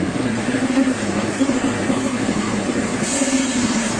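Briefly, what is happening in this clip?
Moscow Metro 81-717 train.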